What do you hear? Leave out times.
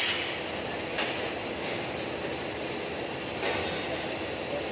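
Metallic knocks and clanks from handling a sheet-metal air duct section and duct lift, heard over steady background noise. A few single knocks come early.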